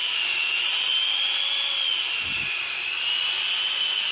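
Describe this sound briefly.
An electric 4-inch angle grinder driving a mini chainsaw attachment (11.5-inch bar and chain) cutting into a tree trunk. A loud, high motor whine runs throughout, its pitch dipping and recovering again and again as the chain bites into the wood.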